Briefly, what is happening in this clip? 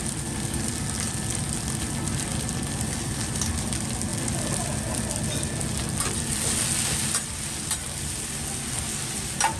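Chicken and vegetables sizzling on a hot flat-top steel griddle, with a metal spatula scraping and clacking on the plate now and then as the food is pushed and gathered up.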